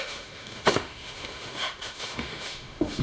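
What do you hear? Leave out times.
Light knocks and faint scraping as a glazed, matted photograph with foam-core backing is pressed down into a wooden picture frame.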